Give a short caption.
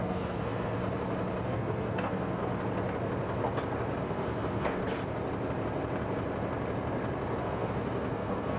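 Caterpillar C13 ACERT inline-six diesel of a NABI 416.15 transit bus idling steadily while the bus stands at a stop.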